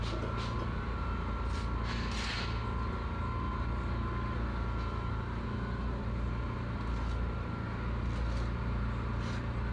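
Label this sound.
trowel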